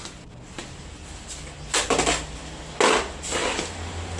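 A few sharp knocks and clatters from aerosol spray cans being picked up and handled, the loudest a little over two and a half seconds in.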